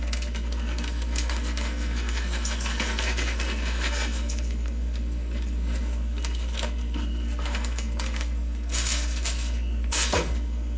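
Kitchen handling sounds: quick light clicks and taps of utensils and food being worked, over a steady low hum, with a few louder knocks near the end.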